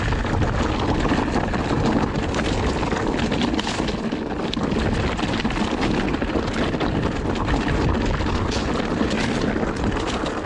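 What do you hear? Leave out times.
Wind rush and ride noise on the camera microphone of an electric mountain bike descending rough singletrack, with tyres on rock and frequent knocks and rattles from the bike.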